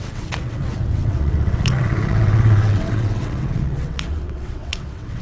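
Low engine rumble of a passing vehicle, swelling to its loudest about two and a half seconds in and then fading. Four sharp clicks sound over it: finger joints cracking as the hand is worked.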